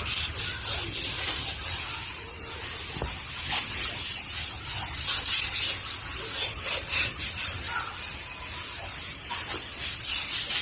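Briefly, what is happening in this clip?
A large kitchen knife sawing through the body and backbone of a king fish (anjal), cutting it into steaks on a wooden stump, with scraping strokes and a few sharp knocks of the blade on the wood.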